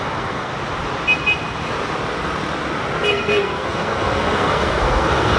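Steady city street traffic noise along a busy boulevard, with two short high beeps, one about a second in and one about three seconds in. Wind buffets the microphone, growing near the end.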